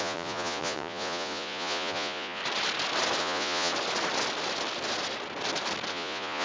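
Steady rushing hiss of air and road noise while riding a bicycle along a paved road, swelling and easing a little without a break.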